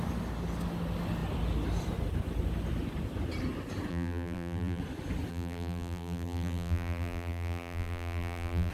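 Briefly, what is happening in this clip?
Street traffic along a road.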